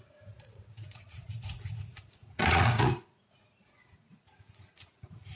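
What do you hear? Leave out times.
Meat cleaver chopping a piece of chicken on a wooden chopping board.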